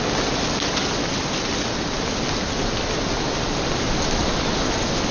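Wind blowing through trees: a steady rustle of leaves that turns gustier and more uneven about halfway through, with a faint click about half a second in.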